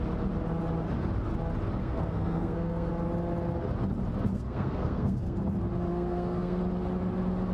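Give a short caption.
Car engine and tyre and road noise heard inside a BMW M2's cabin while cruising at highway speed.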